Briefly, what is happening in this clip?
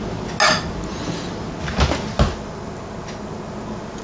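Kitchen utensil sounds: a spatula working red pepper purée through a fine mesh sieve over a glass bowl, in a run of quick scrapes and taps.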